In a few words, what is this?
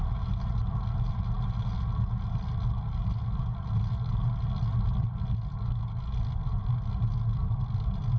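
wind noise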